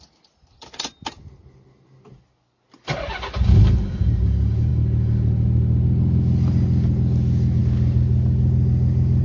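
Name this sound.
car engine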